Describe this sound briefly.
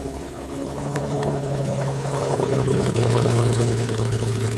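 Nissan 370Z's 3.7-litre V6, newly fitted with a big turbo kit, running shortly after its first start. It idles steadily.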